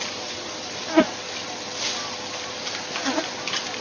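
Steady faint insect buzz, broken by a short, sharp sound about a second in and a smaller one a little after three seconds.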